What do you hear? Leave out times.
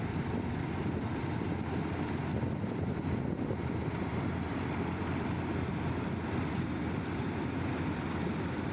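New Holland combine harvester running steadily under load, its engine and threshing machinery making one dense, continuous sound while it works the wheat.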